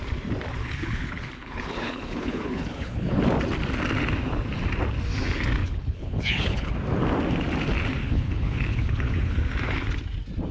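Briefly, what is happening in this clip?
Wind rushing over the microphone while a mountain bike rolls fast down a dirt trail: a steady rumble of tyres and frame, broken by irregular knocks and rattles from roots and rocks.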